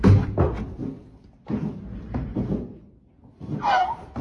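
A few sharp knocks and bangs on a wooden stable stall door, with a short pitched cry about three and a half seconds in.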